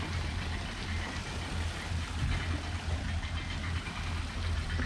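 Boat engine idling with a steady low hum, over an even background hiss.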